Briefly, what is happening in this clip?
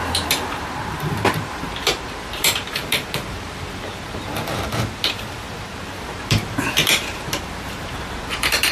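Irregular small clicks, taps and knocks as the BSA Lightning GRT air rifle's metal action and wooden stock are handled and seated during reassembly.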